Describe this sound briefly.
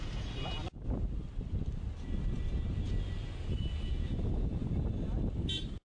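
Traffic noise from a congested road.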